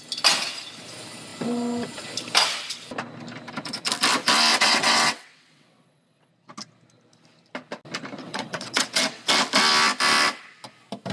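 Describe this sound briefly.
Collision-repair work at a Car-O-Liner frame-straightening tower, with metal clanks and rattles from chains and clamps being rigged to pull out a pushed-in rear body panel. This comes in short cuts.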